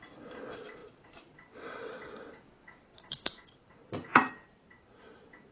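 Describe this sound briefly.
Small steel screws and a screwdriver clicking and clinking against metal as screws are refitted to the resetting-crank plate of an Odhner pinwheel calculator's carriage. The clicks are irregular and sharp.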